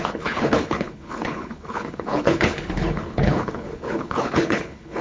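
Stir-frying zucchini, onion and dried shrimp in a large frying pan: a quick, irregular run of scrapes and clatters as the food is stirred and tossed in the pan.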